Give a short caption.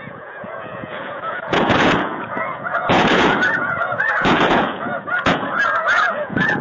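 A large flock of snow geese honking continuously overhead, a dense chatter of overlapping calls.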